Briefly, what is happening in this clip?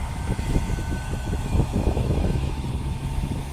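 Compact tractor's engine running steadily as it works sand fill with its box blade, with wind buffeting the microphone.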